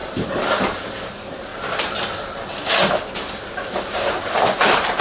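Rustling and crinkling of packaging as a cricket bat in a black wrapper is handled and lifted out of a cardboard box, with louder rustles about three seconds in and again near the end.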